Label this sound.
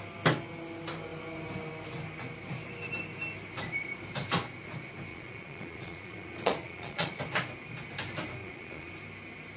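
air conditioner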